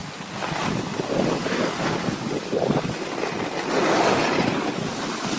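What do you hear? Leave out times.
Wind rushing over a phone's microphone during a downhill ski run, mixed with the hiss and scrape of skis on packed snow.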